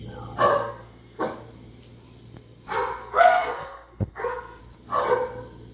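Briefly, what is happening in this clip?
A dog barking at dogs on a TV screen: single barks and pairs of barks, about nine or ten in all, with short pauses between them. Two brief low thumps come in among the barks.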